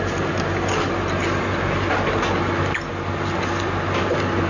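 Restaurant room tone: a steady low hum with faint clatter, and one sharp tap about three seconds in.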